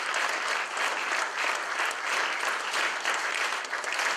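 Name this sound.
applause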